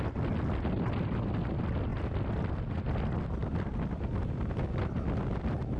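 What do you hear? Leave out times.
Loud, steady wind buffeting the microphone: a dense low rumble without a break, with no distinct engine note standing out.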